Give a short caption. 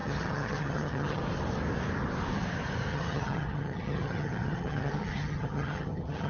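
Gas torch burning steadily with a loud rushing noise, heating Izogam bitumen roofing membrane.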